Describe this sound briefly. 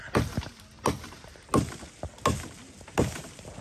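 Firewood being chopped: about eight sharp strikes of a blade into wood in a steady, even rhythm.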